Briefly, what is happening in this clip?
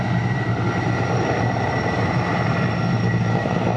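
Sikorsky S-64E Air-Crane helicopter hovering low while refilling through its snorkel from a portable water tank: loud, steady rotor and turbine noise with a constant high whine.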